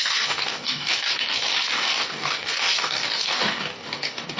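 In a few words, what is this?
foil wrapper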